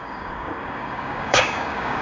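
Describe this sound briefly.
Sledgehammer striking a wooden block set in a metal spike anchor, driving the anchor into the ground.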